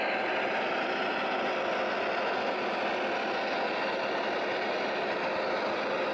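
A remote-controlled Liebherr R970 SME scale excavator running steadily as its grapple lifts a log section: a loud, even mechanical hum with a slight shift in pitch partway through.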